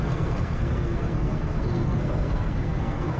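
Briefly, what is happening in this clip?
Busy city street ambience: a steady rumble of road traffic, with indistinct voices of passers-by mixed in.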